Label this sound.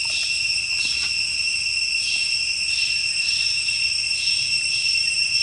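insects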